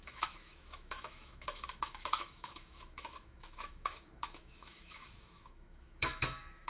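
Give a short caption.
Metal spoon scraping and clicking inside a plastic pudding cup as it is scooped out into a stainless steel bowl, in a run of short irregular taps.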